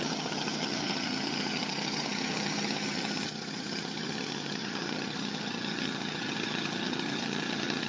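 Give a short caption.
The combustion engine of a 1:6 scale radio-controlled Arado 196 model running at low throttle as the plane taxis.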